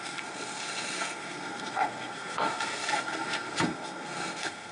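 Rubber lower radiator hose being worked onto the radiator outlet by hand: faint rubbing with a few sharp clicks and knocks, the loudest about two and a half seconds in.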